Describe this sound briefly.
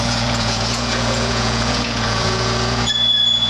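John Deere 35G compact excavator working.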